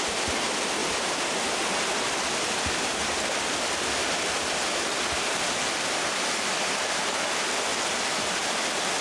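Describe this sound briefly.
Steady rush of falling and flowing water from a waterfall and the rocky creek at its base: an even, unbroken hiss.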